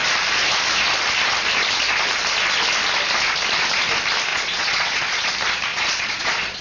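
Audience applauding, dense and steady, easing slightly near the end.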